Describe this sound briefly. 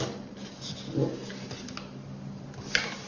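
A sheet of A4 paper rustling under the fingers as a fold is smoothed and pressed into a crease, in a few short rustles.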